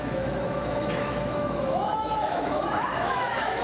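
Many voices praying aloud at once in a large hall. One louder voice rises and falls in pitch over the others.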